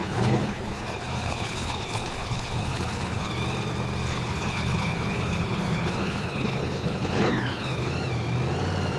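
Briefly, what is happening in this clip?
Monster truck engine idling with a steady low drone.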